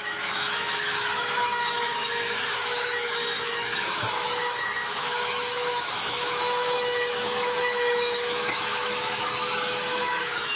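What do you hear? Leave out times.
Handheld trim router running at a steady high whine while its bit chamfers the edges of wooden leg pieces, with the rough rasp of the cut mixed in.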